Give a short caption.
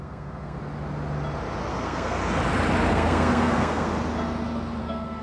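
A car passing by.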